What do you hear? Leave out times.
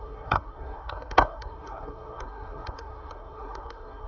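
Steady road and wind noise from a camera riding on a moving vehicle on an asphalt road, with scattered sharp knocks and rattles.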